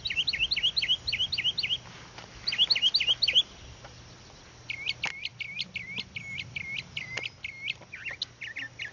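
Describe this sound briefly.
Northern mockingbird singing: loud runs of rapid high chirps, each kind of phrase repeated several times before it switches to a new one.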